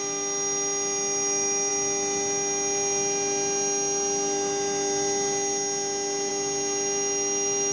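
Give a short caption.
CNC router spindle running at speed with a steady, high whine of several tones, while its bit cuts a groove pattern into a wood panel, adding a rough cutting hiss underneath.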